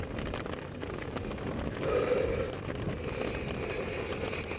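Wind buffeting the microphone, a steady rushing noise that swells about two seconds in.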